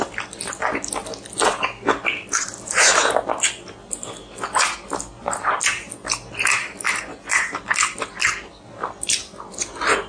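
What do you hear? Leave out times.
Close-miked eating sounds: a person chewing and lip-smacking mouthfuls of rice and chicken curry, with the wet squish of fingers mixing rice on the plate. Many short, irregular smacks and clicks.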